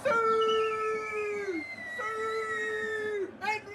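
A person's voice holding two long wailing notes of about a second and a half each, each sagging in pitch as it ends.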